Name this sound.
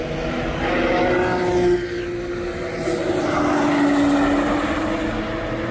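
car engine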